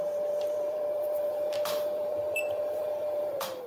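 A small fan heater runs as a 250-watt load on a modified-sine-wave inverter, giving a steady whine that slides down in pitch near the end as the fan slows. A couple of sharp clicks and a brief high beep come as the multimeter is switched over.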